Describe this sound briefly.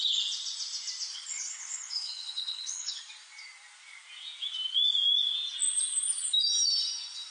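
Songbirds singing.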